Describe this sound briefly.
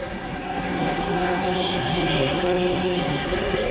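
Fire engine running steadily at a fire scene, its engine and pump giving a drone of several steady tones.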